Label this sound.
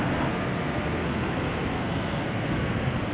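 ocean waves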